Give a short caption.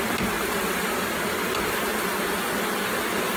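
A swarm of honeybees buzzing steadily on and around the frames of an open hive.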